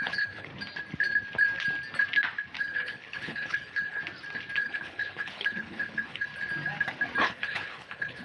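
A herd of Tharparkar cattle walking along a dirt lane: scattered hoof steps and knocks, with a steady, pulsing high-pitched tone running through.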